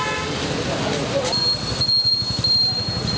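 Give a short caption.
Street traffic.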